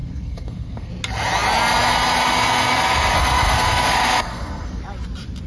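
Electric heat gun switched on with a click about a second in, blowing steadily with a motor whine for about three seconds, then switched off abruptly.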